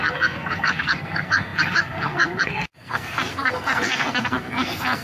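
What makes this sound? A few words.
duck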